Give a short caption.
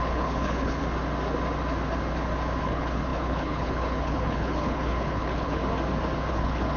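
Electric continuous plaster mixer running steadily as it mixes and discharges premixed plaster, a constant hum with a steady whine, over a generator running.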